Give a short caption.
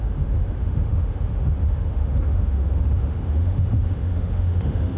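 Steady low road rumble and engine noise heard inside the cabin of a moving car.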